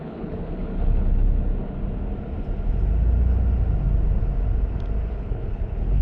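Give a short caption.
Vehicle driving along a gravel road: a steady engine and tyre hum under repeated gusts of wind buffeting the microphone.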